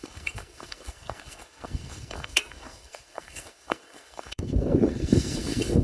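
Footsteps on a stony dirt path, scattered, irregular steps. A little before the end the sound cuts to a louder, steady rumble of wind on the microphone.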